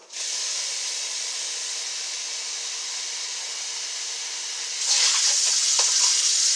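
Water running into a kitchen sink, a steady splashing rush that gets louder about five seconds in.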